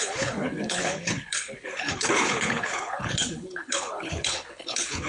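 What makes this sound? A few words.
stones knocking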